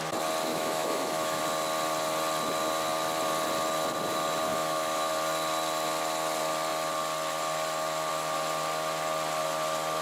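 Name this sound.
outboard motor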